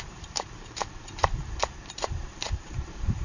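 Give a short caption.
Steel cleaver chopping red chillies on a round wooden chopping board.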